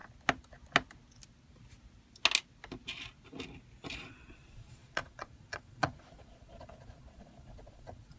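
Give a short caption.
Irregular light clicks and taps, about a dozen in all, of a small Phillips screwdriver working the screws out of a MacBook Pro's aluminium bottom case.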